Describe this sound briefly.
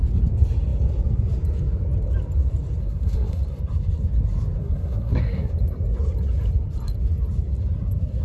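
Two small dogs play-wrestling, with faint dog yips and growls over a steady low rumble of wind on the microphone.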